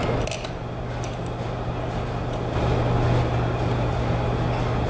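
Steady low hum with a few faint small clicks in the first second and a half, as the screws of a pump's wiring-box cover are tightened with a screwdriver.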